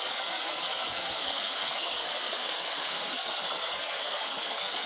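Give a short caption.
Small waterfall on a creek, water spilling in thin jets over mossy limestone and tufa ledges and splashing below: a steady, even hissing rush.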